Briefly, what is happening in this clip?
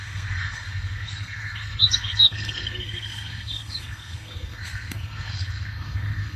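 Outdoor farmland ambience with birds calling.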